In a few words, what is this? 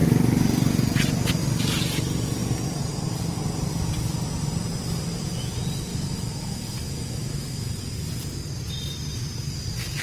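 motorbike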